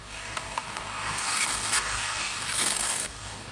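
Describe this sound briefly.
Steel brick trowel scraping and tapping against brick and mortar.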